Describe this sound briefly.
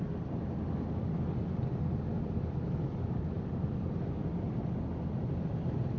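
Steady road and engine noise of a moving vehicle heard from inside.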